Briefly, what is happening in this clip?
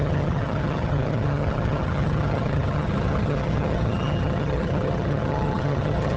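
Car driving slowly on a dirt road: a steady low rumble of engine and tyres.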